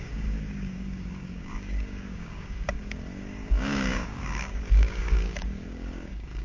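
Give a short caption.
Motocross bike engine revving up and down as it is ridden round a dirt track, picked up by an onboard camera with a heavy low rumble on the microphone. A few sharp knocks come through.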